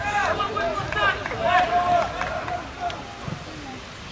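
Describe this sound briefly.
Players' voices shouting and calling to each other during play, in short raised calls throughout.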